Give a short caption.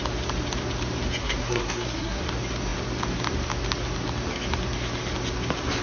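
Angora rabbits chewing feed pellets and hay.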